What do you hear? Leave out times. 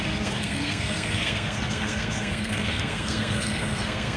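A large flock of blackbirds calling, many short high calls overlapping one another, over a steady low rumble.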